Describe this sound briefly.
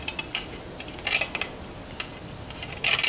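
Scissors snipping through fly netting, trimming the mesh to size: a series of quiet, short snips at irregular intervals, some in quick pairs.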